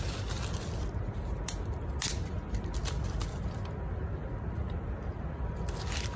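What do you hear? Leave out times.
Dry grass, leaves and small sticks rustling and crunching as a small flint-and-steel tinder fire of dry grass and fatwood is handled.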